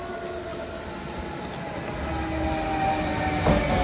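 A DSB Siemens Vectron electric locomotive hauling Twindexx double-deck coaches arrives into the station, slowing. Its electric drive whines in several steady tones that shift in pitch over a low rumble, growing louder as it comes closer. There is a single sharp clack about three and a half seconds in.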